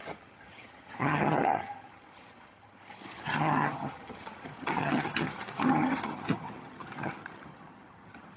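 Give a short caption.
Border collies and another dog play-fighting, growling and barking in many short, irregular bursts, some of them loud.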